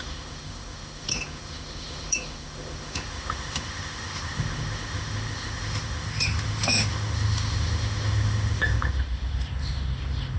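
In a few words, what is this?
teaspoon clinking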